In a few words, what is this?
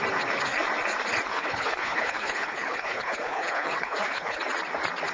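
audience applause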